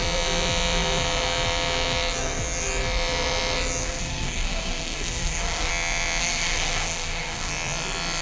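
Cordless electric hair clipper buzzing steadily while trimming a beard, its tone wavering briefly a few times.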